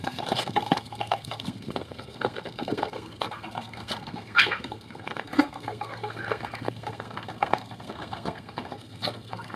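A group of Muscovy ducks feeding together from a steel bowl: a rapid, dense patter of bills pecking and dabbling in the feed and clicking against the bowl.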